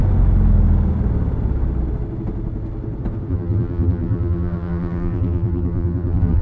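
Royal Enfield Classic 350 (BS6) single-cylinder engine and exhaust running at road speed. About a second in the note drops to a lumpier, quieter thumping as the throttle is eased, and it swells again with rising loudness over the last couple of seconds.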